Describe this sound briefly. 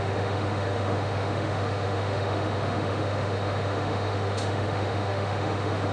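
Steady low hum with an even hiss over it and a faint high whine, broken by a few faint ticks.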